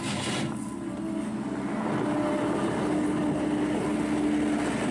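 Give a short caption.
Gehl R220 skid steer loader's diesel engine running steadily under load as the machine drives and works its bucket. Its pitch steps up and down a little with throttle and load.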